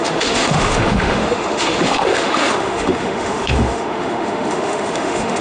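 Kayak paddle work on a Vibe Yellowfin 100 plastic sit-on-top kayak: splashes and knocks of the paddle against the hull, the loudest about two seconds in and a deep thump near four seconds. After that there is only a steady hiss of moving water.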